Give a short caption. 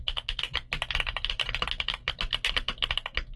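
Continuous fast typing on a Monsgeek M1V3 mechanical keyboard fitted with Akko V3 Cream Blue Pro tactile switches and Akko silent PBT Cherry-profile keycaps: a dense, steady run of keystrokes.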